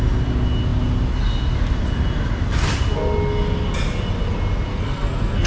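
Steady low rumble with a few short, sharp clicks as the sections of a metal hammock-stand pole are handled and set down.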